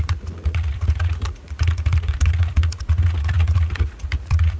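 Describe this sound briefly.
Typing on a computer keyboard.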